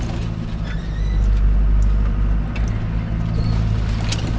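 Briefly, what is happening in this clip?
Land Rover Discovery's 200Tdi 2.5-litre four-cylinder turbo-diesel running at low speed, heard from inside the cabin, with scattered clicks, knocks and rattles as the vehicle rolls over a rough, rutted lane.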